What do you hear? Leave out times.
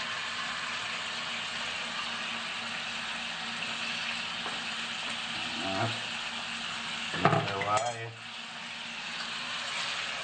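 Kupaty sausages sizzling steadily in hot fat in a frying pan, while a wooden spatula turns them.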